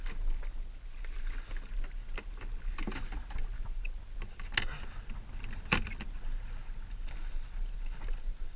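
Water lapping against a fishing kayak's plastic hull, with a few sharp knocks, the loudest a little past halfway, over a steady low rumble of wind on the microphone.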